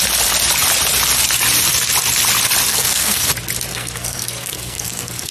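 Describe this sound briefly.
Heavy rain pouring down and splashing on wet paving, a dense steady hiss with a low hum underneath.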